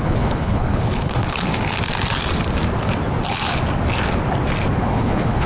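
Close-miked eating: biting into and chewing a hamburger with toasted bun and lettuce, with two louder stretches about two and three and a half seconds in.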